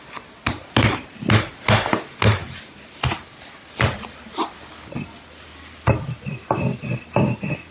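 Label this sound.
dough patting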